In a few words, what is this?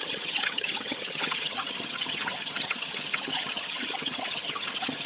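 trickling water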